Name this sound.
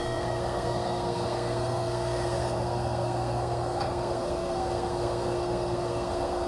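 jointer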